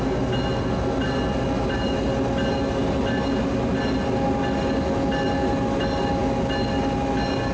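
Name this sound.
diesel locomotive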